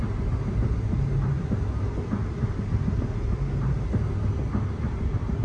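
Steady low rumble of a car's tyres and engine heard from inside the cabin while driving on a highway.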